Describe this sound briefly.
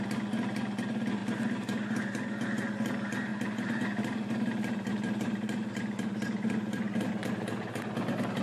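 1986 Yamaha RX100's two-stroke single-cylinder engine idling through its original exhaust.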